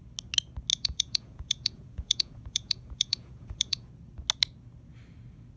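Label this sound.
clicks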